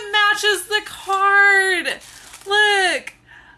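A woman's high-pitched, wordless squeals of excitement: four in a row, the longest held about a second, each sliding down in pitch at its end.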